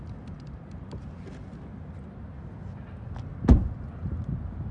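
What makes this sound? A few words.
outdoor ambience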